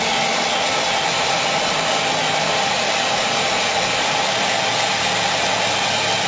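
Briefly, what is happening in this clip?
Electric heat gun running steadily, a constant rush of blown air, as it heats PVC pipe to soften it for bending.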